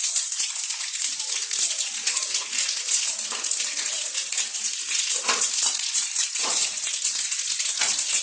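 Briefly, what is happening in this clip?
Tempering of cumin, mustard seeds, dried red chillies and curry leaves sizzling in hot oil in a frying pan, with a steady hiss full of fast crackles and pops.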